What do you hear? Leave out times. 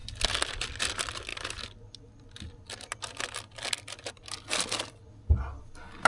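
Handling a plastic pack of soft-plastic worms at a boat's storage compartment: crinkling and rustling plastic in irregular spells.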